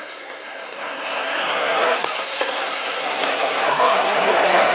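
Sport motorcycle engine running, getting louder as the bike approaches, with one short click about halfway through.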